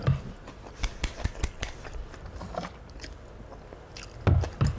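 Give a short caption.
Close-miked chewing and biting on a spoonful of tofu in peanut sauce, with many small clicks.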